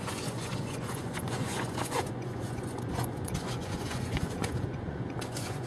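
Strong sandstorm wind buffeting the microphone: a steady rushing with irregular crackles and rustles all through.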